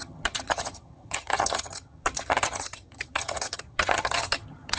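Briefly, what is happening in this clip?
Fingernails tapping and scratching on the plastic decorated back of a hairbrush close to the microphone, in irregular bursts of quick clattering clicks.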